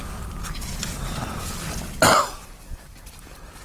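A person gives one short, sharp cough or throat-clear about two seconds in, the loudest sound here, over the scuff of footsteps on a dirt road.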